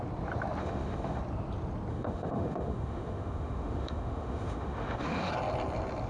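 Light clicks and handling noise from a spinning rod and reel over a steady low rumble of wind and water around a small boat. A short hiss comes about five seconds in, followed by one sharp click near the end.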